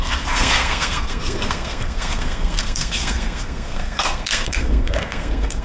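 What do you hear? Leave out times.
Fresh banana leaf being folded and creased by hand, giving a stiff rustling with short crackles.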